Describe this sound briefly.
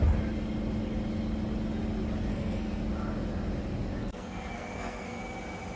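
Kawasaki Heavy Industries C151 train braking into a station.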